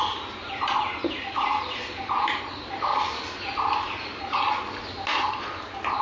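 A bird calling over and over, one short note about every three-quarters of a second. Three sharp clicks cut in, the loudest about five seconds in.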